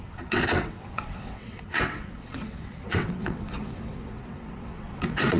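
Bench chisel pushed by hand into a mortise in dense hardwood, squaring its corners: a handful of sharp knocks and clicks of the steel against the wood. The loudest comes about two seconds in, and a quick cluster comes near the end.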